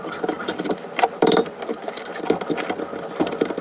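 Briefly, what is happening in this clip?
Small hand carving chisel paring chips out of black cherry wood.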